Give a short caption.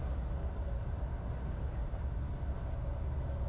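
Suburban electric train running, heard from inside the carriage: a steady low rumble of wheels and traction motors with a faint hum above it.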